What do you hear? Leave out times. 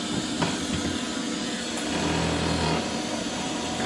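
Clarke L20 floor scrubber being switched on: a few clicks.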